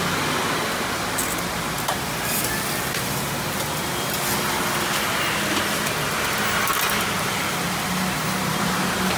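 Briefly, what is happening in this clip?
Steady hum of road traffic.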